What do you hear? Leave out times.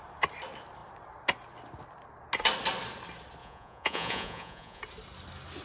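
Pick mattock chopping into hard dirt.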